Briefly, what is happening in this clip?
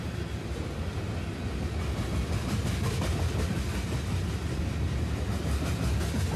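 Freight train of tank cars rolling past close by.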